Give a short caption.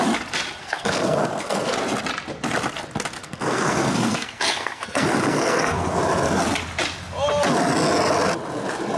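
Skateboards in use: wheels rolling on a wooden mini ramp and on concrete, with repeated sharp knocks of boards popping and landing, and a board grinding a metal rail.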